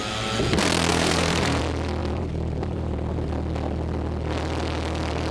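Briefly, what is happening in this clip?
Pulse jet engine on an ice sled being started.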